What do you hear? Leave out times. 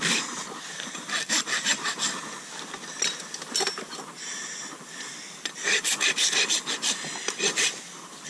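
Farrier's rasp scraping across a mule's front hoof in several runs of quick strokes with pauses between: the hoof being trimmed and levelled for shoeing.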